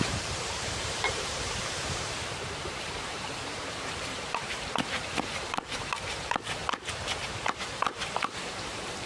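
Wooden pestle pounding minced pork in a wooden mortar: sharp woody knocks, irregular, about two to three a second, starting about four seconds in. Before that, a couple of single cleaver knocks on a wooden chopping board over a steady hiss.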